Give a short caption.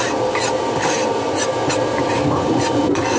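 A metal spoon stirring and scraping grated coconut as it toasts brown in a stainless steel frying pan, with frequent irregular clicks of the spoon against the pan.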